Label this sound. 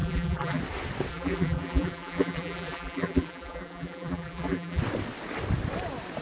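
hooves in water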